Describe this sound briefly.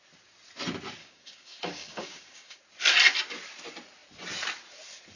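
Clean-up handling noises: scattered knocks and clinks as a long wooden pole is worked over the top of a brick stove.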